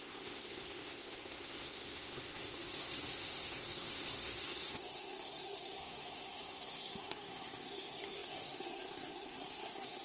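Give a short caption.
A gravity-feed air spray gun hissing as it sprays paint, with a steady machine hum underneath.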